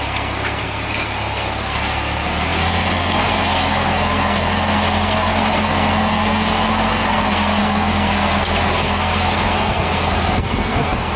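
1946 Ford 2N tractor's four-cylinder flathead engine running steadily as the tractor drives past, on a freshly replaced head gasket. It grows louder about two seconds in as the tractor comes nearer, and its note drops away near the end as it leaves.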